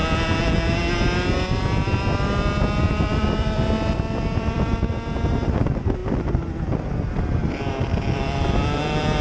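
Racing kart engine heard onboard, its pitch climbing steadily as the kart accelerates, then dipping and breaking up for about two seconds around five and a half seconds in before climbing again.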